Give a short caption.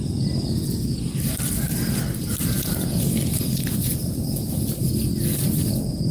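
Wet soil clods and dry rice straw being broken up and handled by hand, a light crackle and rustle over a steady low rumble.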